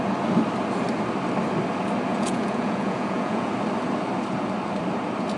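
Steady hum and rush of a car's interior while driving in traffic on a snowy road, with a faint click about midway and another near the end.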